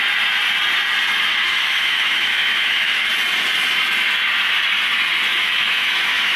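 Märklin model trains running: small electric locomotive motors and gears whirring, and metal wheels rolling over the track, making a steady, dense rattle.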